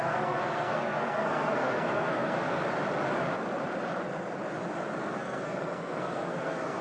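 Steady rushing roar of gas torches burning on steel, a little quieter about three and a half seconds in.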